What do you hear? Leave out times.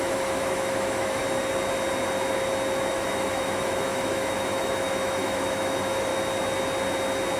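Electric air blower running at a steady speed: a constant whine over an even rush of air.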